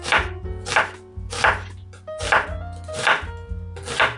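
Kitchen knife chopping through an onion onto a wooden cutting board: six separate chops, about one every three-quarters of a second.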